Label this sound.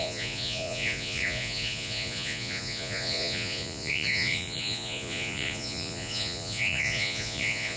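bird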